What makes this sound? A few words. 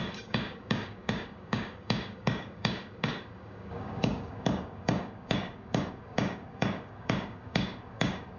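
hammer on anvil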